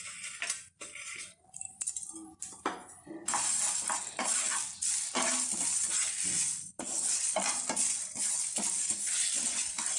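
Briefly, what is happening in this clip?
Whole spices (coriander seeds, fennel, bay leaf, dried red chillies) being dry-roasted and stirred with a spatula in a dry non-stick pan: seeds rattling and the spatula scraping the pan.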